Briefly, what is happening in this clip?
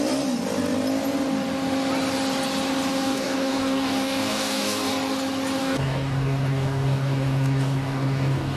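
A motor vehicle's engine running steadily, with indistinct voices.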